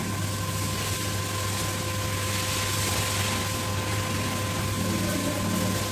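Steady hum of a car-wash pressure-washer pump running, with the hiss of water spray over it and a faint steady whine.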